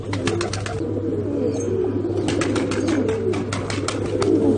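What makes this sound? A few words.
pigeon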